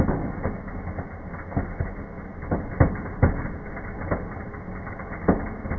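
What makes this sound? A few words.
sparkler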